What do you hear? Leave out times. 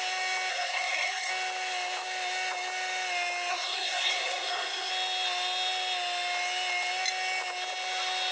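Pothole patching truck's spray-injection machinery running with a loud, steady high-pitched whine while it blows patching material into a pothole.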